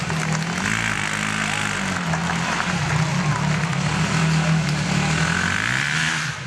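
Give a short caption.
Sport quad bike engine revving up and down repeatedly as the ATV is ridden around a sand bullring, with voices over it.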